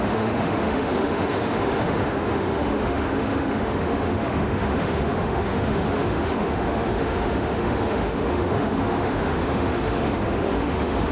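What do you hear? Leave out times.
Rescue helicopter hovering close by: a loud, steady rotor and engine rumble.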